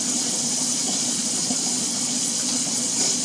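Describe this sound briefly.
Stovetop burner heating a pan, a steady hiss with a low hum underneath.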